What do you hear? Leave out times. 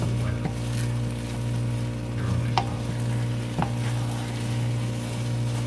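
Wooden spatula stirring and scraping thick, sticky pandan biko (glutinous rice cooked in coconut cream and brown sugar) around a nonstick wok, with occasional sharp taps of the spatula on the pan. The rice is being cooked down until thick and chewy, nearly done. A steady low hum runs underneath.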